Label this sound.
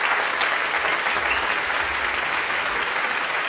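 applause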